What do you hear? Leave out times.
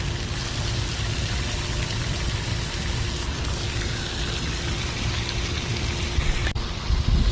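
Steady rushing, water-like hiss from a lake's spray fountain, with wind rumbling on the microphone.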